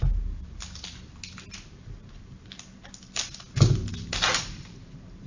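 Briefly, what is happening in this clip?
A trading-card pack being opened by hand: a soft thud on the table, light wrapper rustling.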